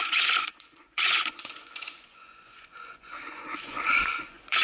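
Short bursts of airsoft rifle fire: one at the start, a brief one about a second in, and another near the end, with softer scraping and rustling between them.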